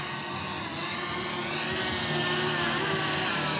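FIMI X8 Mini drone's propellers whirring steadily, growing a little louder about half a second in, as the drone comes down to be caught by hand.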